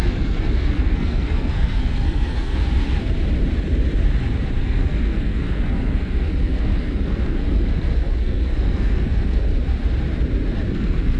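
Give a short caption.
A car being driven along a road.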